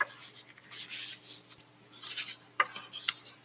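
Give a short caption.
Handling noise at a lectern: papers rustling.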